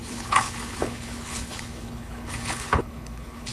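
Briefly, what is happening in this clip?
Bubble wrap and plastic packaging crinkling and rustling now and then as a light bar is unwrapped and handled.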